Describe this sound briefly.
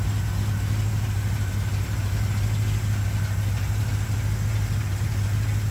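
Carbureted Chevrolet V8 of a 1987 Chevrolet K10 idling steadily, warming up after its first start following a head gasket replacement.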